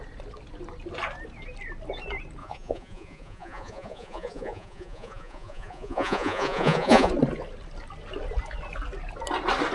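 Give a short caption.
Small sea waves lapping and sloshing against shore rocks.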